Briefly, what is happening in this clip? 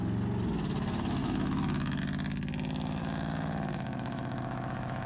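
Traffic passing close by.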